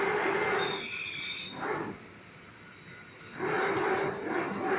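Manual foot-pedal agarbatti (incense stick) making machine being worked: two strokes of mechanical noise, each about two seconds long, with a short one between, as the press pushes paste out around the sticks. A faint steady high tone runs underneath.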